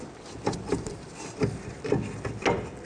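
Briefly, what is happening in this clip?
Brake caliper being slid over new rear brake pads: a handful of light metallic clicks and knocks at irregular spacing, with some scraping, a few of them ringing briefly.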